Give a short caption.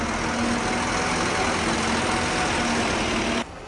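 City buses, among them a Volvo, running and driving past close by, with engine and tyre noise over street traffic.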